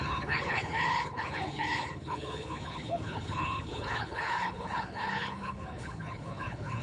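A marching crowd's voices chanting slogans in a repeating rhythm, over a steady low engine hum.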